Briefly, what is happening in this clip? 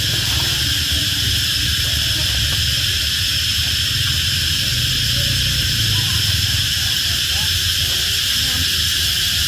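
Steady high drone of insects.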